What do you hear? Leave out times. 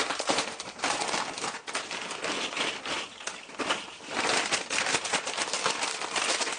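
Foil crisp bags crinkling and rustling as they are opened and handled, and crisps being poured from the bags into bowls, in long stretches with short pauses.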